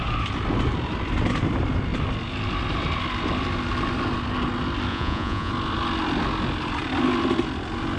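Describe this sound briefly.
Dirt bike engine running at trail speed, its pitch rising and falling with the throttle as the bike works over rough ground.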